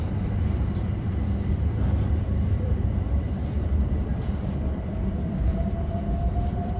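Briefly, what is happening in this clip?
London Underground train standing at the platform, its equipment giving a steady low rumble.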